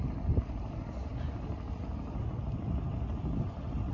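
Steady low rumble of a moving passenger riverboat, with wind buffeting the microphone in uneven gusts.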